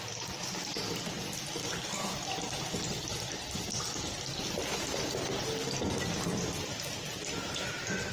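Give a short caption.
Battered aubergine pakoras sizzling and crackling in hot oil in a wok.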